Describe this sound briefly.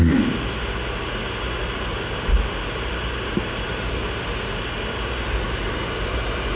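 Scattered light taps and clicks of a stylus on an iPad screen over a faint steady computer-fan hiss.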